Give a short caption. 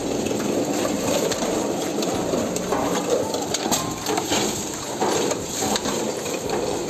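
Coconut dehusking machine, driven by a 3 HP Crompton electric motor, running while it tears and crushes the husk off a coconut. It makes a steady, loud grinding full of dense cracking and snapping of the fibrous husk.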